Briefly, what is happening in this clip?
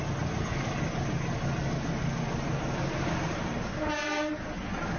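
Locomotive air horn sounding over the steady rumble and clatter of a moving passenger train, heard from a carriage window. There are three warning blasts.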